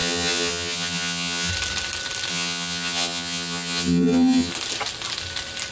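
Herb pancakes sizzling and crackling in hot oil in a frying pan as they are reheated, a steady fine crackle. A short hummed 'mm' of a voice about three and a half seconds in.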